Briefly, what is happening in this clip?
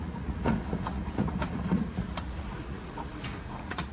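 Screwdriver undoing a screw in a plastic wiring-box cover: a few small, scattered clicks and ticks of tool on screw and casing.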